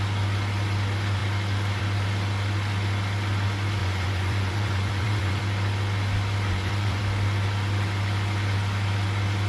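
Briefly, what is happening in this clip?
AutoChlor RP7 salt-water chlorinator control unit running with a steady low electrical hum and the whir of its small cooling fan.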